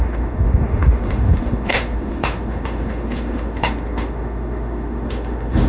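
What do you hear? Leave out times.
Shiba Inu biting and chewing a large jerky-wrapped bone chew.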